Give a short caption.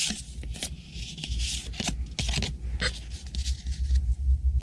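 Trading card packs being torn open and cards handled: irregular paper tearing and crinkling with many short clicks of cards being flicked through, over a low steady hum.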